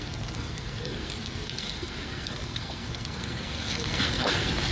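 Sliced onions sizzling faintly in olive oil in a cast-iron pan insert over a hot charcoal fire, with a few sharp crackles, growing a little louder near the end.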